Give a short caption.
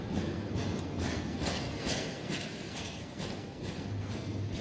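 Double-stack intermodal well cars of a Norfolk Southern freight train rolling past close by: a steady rumble of steel wheels on the rail.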